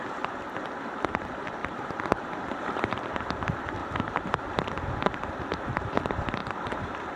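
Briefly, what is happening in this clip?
Fast-flowing river water rushing over stones, with frequent small splashes and spatters.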